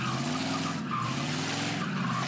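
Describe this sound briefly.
A car doing donuts, its engine revving up and down while the rear tyres squeal and skid on the asphalt.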